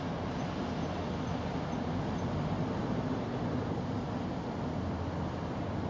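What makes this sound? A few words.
ambient noise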